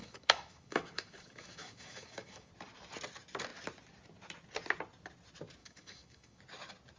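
Scissors cutting through a heavy paper plate in short, irregular snips, with the plate rustling as it is turned; the sharpest snip comes about half a second in.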